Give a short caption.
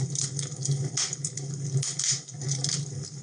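Open fire crackling and popping in a stone fireplace, with irregular sharp snaps over a steady low hum.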